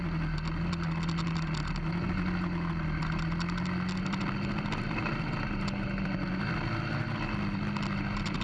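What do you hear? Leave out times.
Small 200cc mini quad engine running at speed.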